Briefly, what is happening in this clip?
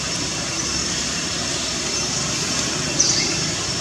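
Steady low outdoor rumble.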